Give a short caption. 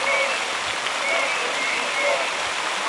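Fountain jets spraying and splashing into a pool, a steady rush of water, with distant voices over it.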